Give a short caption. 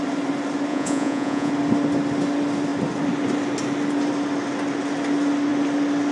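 Machinery running with a steady hum.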